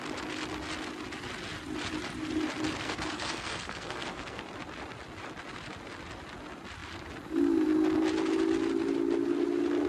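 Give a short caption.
MH Drift 150 motorcycle engine running at a steady cruising pace.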